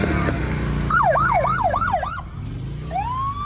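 Police motorcycles idling past with a low engine rumble. About half a second in, a siren gives a short burst of fast yelps; near the end it starts a rising wail that breaks into yelps again.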